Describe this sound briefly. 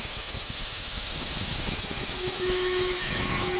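CNC router spindle engraving an aluminium panel.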